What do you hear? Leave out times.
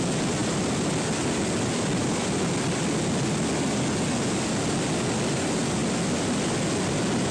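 Kerala temple fireworks (vedikkettu) going off in a dense, continuous barrage, the explosions so close together that they merge into one loud, steady roar with no separate bangs standing out.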